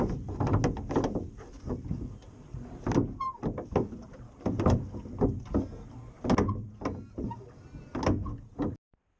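Wooden oars working in the rowlocks of a small MDF-built rowing dinghy: a busy run of knocks and clunks as the oars are pulled, with water splashing along the hull. It cuts off abruptly about nine seconds in.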